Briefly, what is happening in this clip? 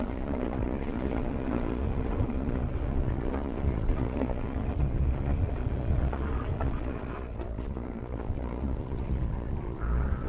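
Mountain bike ridden fast down a dirt trail: steady wind rush over the camera microphone with the rumble of tyres on the ground, and a few short knocks as the bike clatters over bumps.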